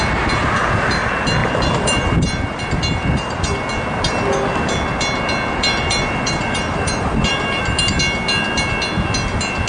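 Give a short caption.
Railroad crossing warning bells ringing in a fast, even run of strikes while the crossing gates come down, warning of an approaching train.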